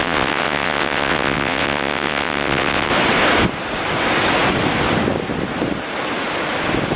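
Small sea waves washing over a rocky shoreline, mixed with wind buffeting the microphone: a steady rushing noise that drops suddenly about halfway through.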